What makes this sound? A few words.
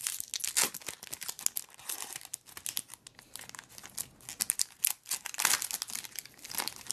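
card pack wrapper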